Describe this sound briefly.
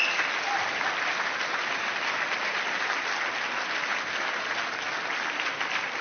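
Large audience applauding steadily.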